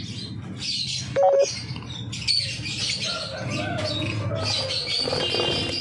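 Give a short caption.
A flock of small caged aviary birds chirping and chattering non-stop in a dense, high-pitched din. Scattered clicks and knocks from the cage being handled.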